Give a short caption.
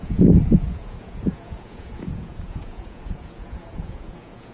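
Insects chirping: a faint high chirp repeating at an even pace. Brief low rumbles on the microphone come and go.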